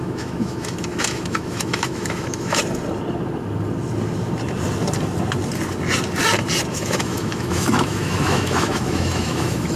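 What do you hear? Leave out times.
Car cabin noise while driving: a steady low engine and road hum, with a few scattered light clicks and knocks.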